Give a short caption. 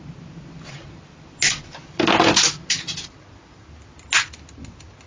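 A small metal watch case and hand tools being handled.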